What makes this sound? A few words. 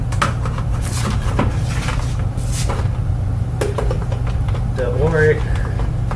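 vacuum attachments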